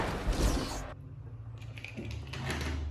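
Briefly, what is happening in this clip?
Film sound of a race car spinning out on grass.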